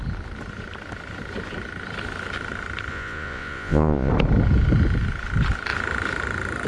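A steady high-pitched drone runs throughout. About three and a half seconds in, a low rumble of wind buffeting the microphone takes over for about two seconds. A single sharp click comes near the end.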